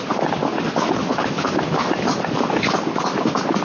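Horse's hooves striking a dirt track as it is ridden, a steady run of short, sharp hoofbeats, several a second.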